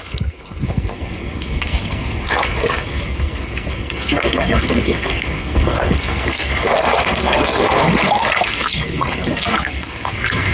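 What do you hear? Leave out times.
Double-bladed paddle dipping into calm lake water beside a canoe.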